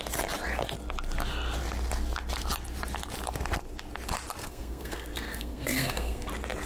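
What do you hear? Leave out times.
Plastic food packet of chicken feet crinkling and crackling as it is handled and worked open, a dense run of small clicks and rustles. A steady low hum lies underneath.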